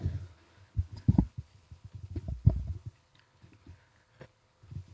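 Irregular low thumps and knocks of handling noise on a table microphone, with a faint steady hum, going quiet for about a second near the end.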